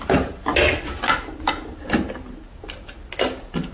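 Irregular clicks and knocks of a toddler handling toys: small pieces from a picture-matching board and a wooden latch box, tapping on a wooden floor. The clicks are loudest in the first second or so.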